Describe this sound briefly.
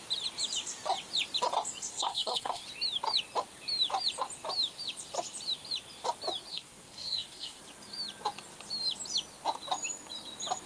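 Chickens in a coop: chicks peep continuously in high, falling notes, while a hen clucks in short, quick runs.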